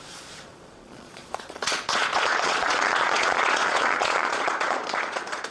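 Audience applause: a room full of people clapping, starting about two seconds in, holding steady and stopping near the end.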